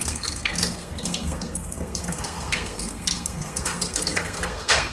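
Rinse water pouring from a tilted plastic bowl of chopped vegetables, strained through a hand held over the rim, and splashing into a stainless steel sink. One louder splash comes near the end.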